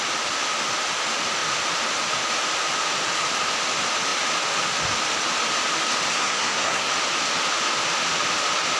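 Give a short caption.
A motor-driven fan running steadily: an even rushing noise with a high whine, growing slowly louder.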